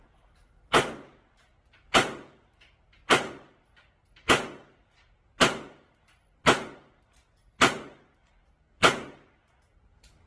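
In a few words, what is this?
pistol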